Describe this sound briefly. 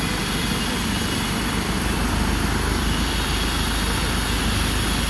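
Airbus H135 twin-turbine air ambulance helicopter running on the ground, its turbines whining and its rotor turning.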